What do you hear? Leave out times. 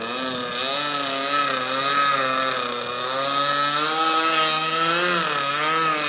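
OS .40 FP two-stroke glow engine of an RC model aerobatic plane, running through a MACS header and CCM muffler and turning an 11x4 propeller in flight. Its buzzing note rises and falls continually as the plane passes and manoeuvres.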